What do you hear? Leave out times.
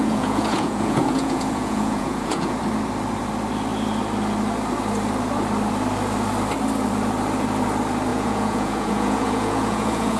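Tata Hitachi EX70 excavator's diesel engine running steadily while the machine digs, with a few brief knocks from the work.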